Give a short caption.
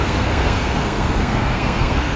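Steady, even rumble of road traffic.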